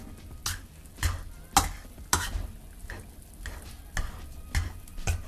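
Wire potato masher pressing boiled green plantains in a stainless steel bowl, with a sharp knock on each stroke, about two a second.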